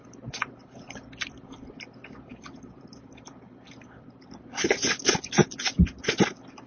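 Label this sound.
noodle slurping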